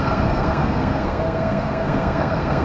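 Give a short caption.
Steady engine and road noise heard from inside a lorry's cab while it drives at speed.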